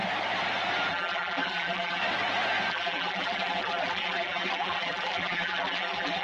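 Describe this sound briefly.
Steady hiss of band noise from a Ranger 2995 DXCF CB base station receiving on channel 17, 27.165 MHz AM. A few faint, brief heterodyne whistles sound in the noise.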